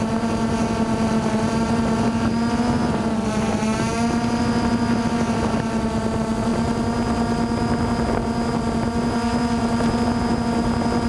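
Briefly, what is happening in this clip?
Multirotor drone's motors and propellers buzzing steadily in flight, heard from the camera on board.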